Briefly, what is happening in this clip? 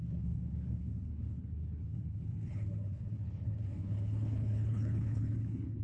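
A truck engine running with a deep, low rumble.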